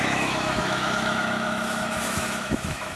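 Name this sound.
traffic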